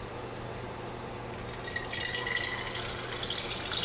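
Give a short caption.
Liquid pest-control mixture being poured from a pump-sprayer tank into a plastic spray bottle.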